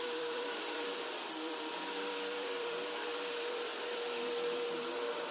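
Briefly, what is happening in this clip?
Blue Helix upright vacuum cleaner running on carpet, sucking up scattered bits of debris as it is pushed back and forth. A steady motor whine, with a lower hum that wavers up and down with each stroke.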